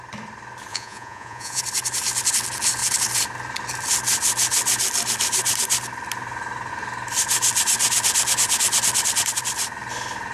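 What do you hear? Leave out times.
Wet toothbrush bristles scrubbing rapidly back and forth over the edges of a plastic miniature, wearing the paint off to make a weathering effect.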